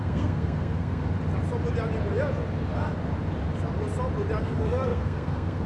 Soundscapes > Urban
Saint Nazaire motor boat voices
2 men on a small boat working in Saint Nazaire.
ambiance, dock, Saint-Nazaire, ship, work, boat, people, voices, engine, harbour, ambience, men, field-recording, city, docks, port